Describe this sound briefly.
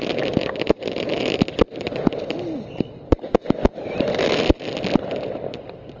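Fireworks display at close range.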